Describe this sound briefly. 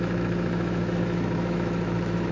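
Massey Ferguson 265 tractor's three-cylinder Perkins diesel engine running at a steady speed as it drives along powering a mounted field sprayer.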